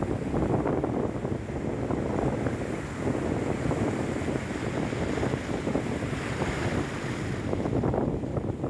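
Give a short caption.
Sea surf breaking and washing through shallow water, with strong wind buffeting the microphone in an uneven, gusty rumble.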